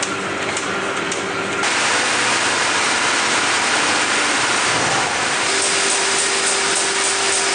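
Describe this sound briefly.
Paper-converting machinery running: a steady machine hum with a held mid-pitched tone and fast, regular clacking as the line sheets and handles reams of office paper.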